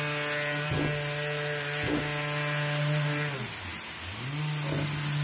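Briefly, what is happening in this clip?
SurfPrep 3x4 electric Ray sander with a half-inch medium-grade foam pad, running at 9,000 RPM as it scuff-sands a painted stepped door profile: a steady hum with a few light knocks.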